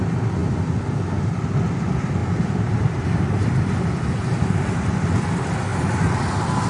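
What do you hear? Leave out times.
Steady road noise of a car driving, a low, even rumble of tyres and engine.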